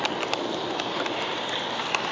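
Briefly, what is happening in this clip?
Model train rolling past on sectional track: a steady rolling rattle with a faint motor whine and scattered sharp clicks.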